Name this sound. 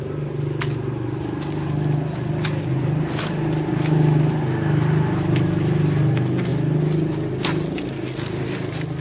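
pruning shears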